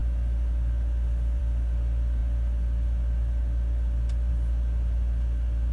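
Steady low mechanical hum with a faint steady whine above it, and one faint click about four seconds in.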